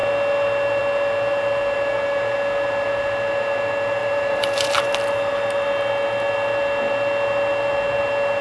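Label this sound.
electrical hum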